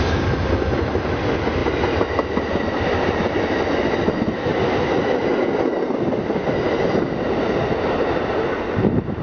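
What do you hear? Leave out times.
Amtrak Northeast Regional train led by an AEM-7 electric locomotive approaching and passing at speed. Its horn sounds as it comes on, over a growing rumble and clatter of wheels on rail.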